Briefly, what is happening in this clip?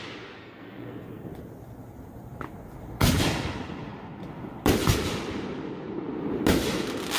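Aerial fireworks shells bursting: about eight sharp bangs at uneven intervals, each trailed by a rolling echo.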